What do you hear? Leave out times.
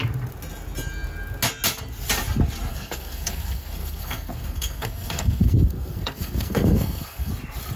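Perforated metal pizza peel clicking and scraping against the stone floor and steel mouth of a pizza oven as the pizza is turned, in irregular clinks and knocks. Under it, a low rumble of wind on the microphone.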